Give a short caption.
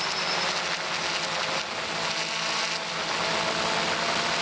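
XK X380 quadcopter's electric motors and propellers running in flight, a loud steady whir with a whine riding on it, heard from the onboard camera.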